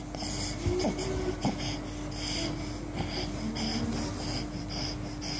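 Baby breathing in short, airy, wheezy puffs, about two a second, as it smiles and gets ready to laugh. A faint steady hum runs underneath.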